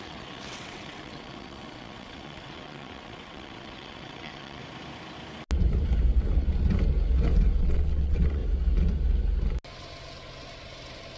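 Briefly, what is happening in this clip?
Vehicle engine and driving noise in several spliced clips, a car and a farm tractor hauling round bales among them.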